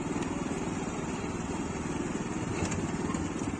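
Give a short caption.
MTZ Belarus walk-behind tractor's engine running steadily while driving along a field track, with a few knocks and rattles over bumps.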